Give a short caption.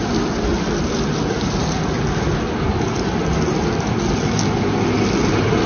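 Pressure washer running steadily, its water jet spraying onto a car's body.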